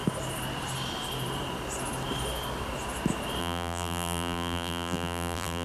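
Crickets chirping: a steady high trill with short breaks, and quicker pulsing chirps above it. A few faint knocks fall scattered through.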